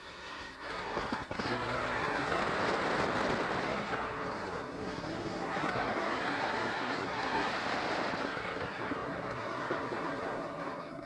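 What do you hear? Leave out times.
Airflow rushing over the microphone during paraglider flight: a loud, gusty wind noise that swells and eases.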